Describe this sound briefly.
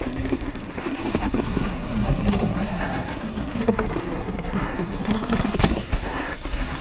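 Mountain bike riding fast downhill: tyres rumbling over wooden boardwalk, dirt and rock, with a constant clatter of small knocks and ticks from the bike.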